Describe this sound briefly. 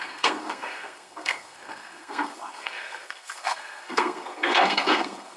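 Metal catches and fittings on the rear door and ramp of a livestock trailer being worked loose.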